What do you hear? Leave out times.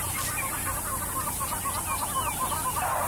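A flock of ground birds clucking.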